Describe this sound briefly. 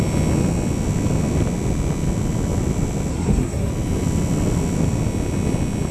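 Electric motor and propeller of a HobbyZone Super Cub LP radio-controlled plane running steadily in flight, heard from a camera riding on the wing, with a steady high whine over heavy rushing air on the microphone.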